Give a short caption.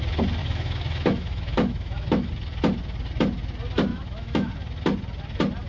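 Vehicle engine idling steadily.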